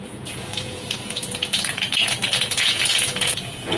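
Nigella seeds and dried red chillies frying in hot oil in a wok, a dense spitting crackle of many small pops that starts about half a second in.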